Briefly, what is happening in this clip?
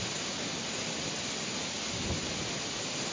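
Waterfall's steady rush of water plunging onto rock close by.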